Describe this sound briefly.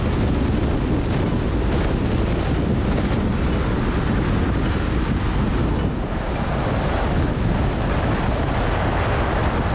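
Wind buffeting the microphone outdoors: a loud, steady rumble heaviest in the low end, with no pauses.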